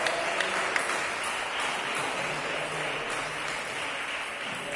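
A small crowd of spectators clapping to applaud a won point in a table tennis match. The clapping tails off toward the end.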